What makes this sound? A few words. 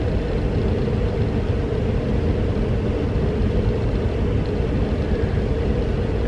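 background hum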